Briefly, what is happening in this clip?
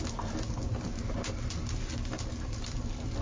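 Wood fire crackling in a clay-and-stone fireplace, with a steady low rumble of the burning fire.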